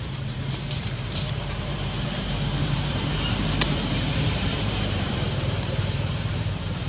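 Steady low hum of a running engine, swelling slightly midway, with a single sharp click about three and a half seconds in.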